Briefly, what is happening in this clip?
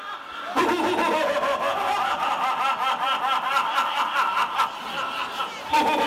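A man's long, exaggerated stage laugh in two drawn-out bouts.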